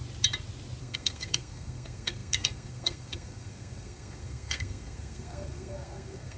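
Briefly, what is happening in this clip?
Small sharp metal clicks and taps as a screwdriver and pliers tighten a screw and nut on a Stirling engine kit's sheet-metal bracket.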